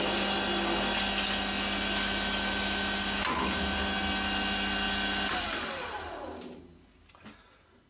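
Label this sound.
lathe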